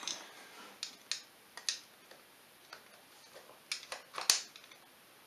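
Light metal taps of a hammer striking a screwdriver to bend over the lock tabs on an ATV's clutch-cover screws: a handful of irregular sharp strikes, the loudest about four seconds in, then the sound stops abruptly near the end.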